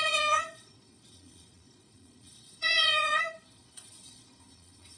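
Sulphur-crested cockatoo giving two short, pitched, meow-like calls about three seconds apart, in imitation of a cat.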